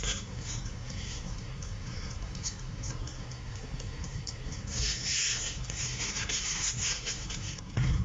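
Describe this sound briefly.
Kitchen handling noises around a metal springform pan of dough: scattered taps, scrapes and knocks.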